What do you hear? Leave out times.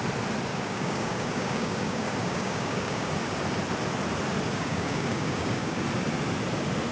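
Whitewater of a mountain river in spring, rushing over rocks: a steady noise of running water that grows gradually louder.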